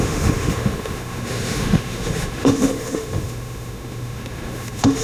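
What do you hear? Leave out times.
Silicone spatula scraping sticky bread dough out of a stainless steel mixing bowl, quiet, with three short knocks against the bowl.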